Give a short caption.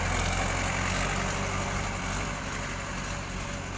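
Sonalika DI-60 RX tractor's diesel engine running as the tractor drives up, passes close by and pulls away.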